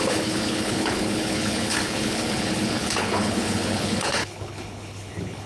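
Mutton pieces sizzling in hot oil with fried onions in a large steel pot while a metal ladle stirs them, clinking against the pot several times. About four and a half seconds in the sizzle stops and a quieter low steady hum is left.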